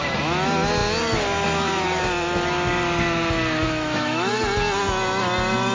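Gas chainsaw at full throttle cutting a log. It revs up at the start, holds a steady high pitch through the cut, dips and recovers about four and a half seconds in, then falls off as the throttle is released near the end.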